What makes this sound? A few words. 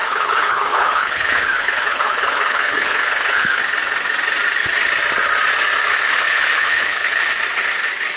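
jeep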